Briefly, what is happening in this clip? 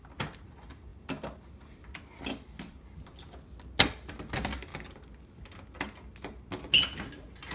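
Irregular taps, clicks and knocks against a door as a banana is bumped and pressed against it.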